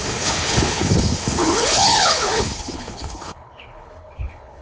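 Sleeping bags and air mattress rustling and thumping as someone climbs onto them, with a short wavering voiced sound that rises and falls in pitch. About three and a half seconds in it drops abruptly to quiet night air with a few faint, short high chirps.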